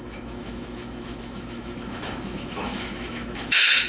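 Copper Knife kitchen knife cutting through a pineapple on a plate, with faint repeated cutting strokes, then a loud brief scrape near the end.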